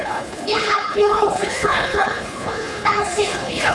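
Young children's voices, high-pitched calls and chatter from an audience of children.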